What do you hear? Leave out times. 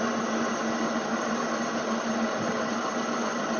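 Metal lathe running steadily while its cutting tool turns a V-groove into a steel pulley under coolant, a continuous machine hum with the noise of the cut.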